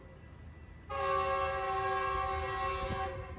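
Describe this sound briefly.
An approaching Metrolink commuter train sounds its horn.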